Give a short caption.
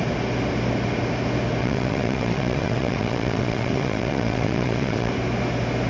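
Steady low hum over an even rushing noise inside a stopped Shinkansen car, the car's ventilation and running equipment, unchanging throughout.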